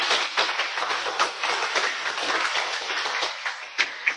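Audience applauding, the clapping loudest at the start and slowly thinning out, with a few last claps near the end.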